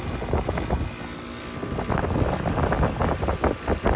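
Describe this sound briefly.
Central air conditioner's outdoor condenser unit running normally, compressor humming and the ECM condenser fan blowing air, now that its burnt capacitor terminal and wire have been replaced.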